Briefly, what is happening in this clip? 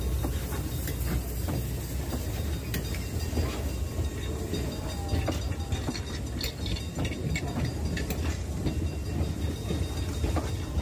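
Passenger train cars rolling past close by: a steady rumble with steel wheels clacking over rail joints and the grade crossing.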